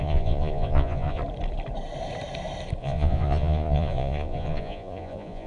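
River current pushing against a GoPro camera in its underwater housing as it rests on the riverbed: a steady low rushing rumble with scattered light clicks as the housing shifts, and a brief hiss a little after one and a half seconds in.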